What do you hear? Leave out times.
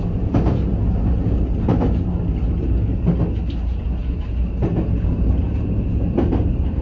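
JR West 521-series electric train running at speed, heard from inside its rear cab: a steady low rumble.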